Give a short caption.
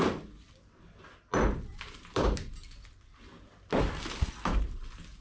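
Hammer blows on a masonry wall being broken out for a doorway: about eight irregular, sharp knocks, some with a cracking, breaking edge.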